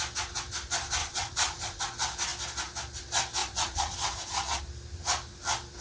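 Paintbrush rubbing acrylic paint onto a stretched canvas in quick, short strokes, about five a second, faint. The strokes pause briefly near the end, then a few more follow.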